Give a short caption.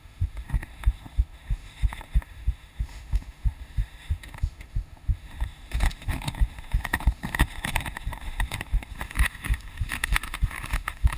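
Mountain bike ridden down a rocky dirt trail: tyre noise and rattling of the bike over the ground.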